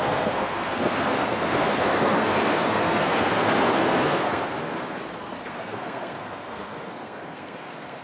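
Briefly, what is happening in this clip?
Sea surf washing onto a flat sandy beach, rising and falling in slow swells.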